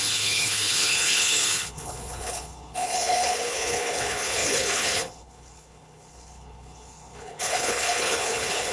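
Grinding steel with power grinders, each pass a loud, even, harsh noise. First an angle grinder for about two seconds. Then a bench grinder wheel in two stretches, with a quieter steady motor hum between them.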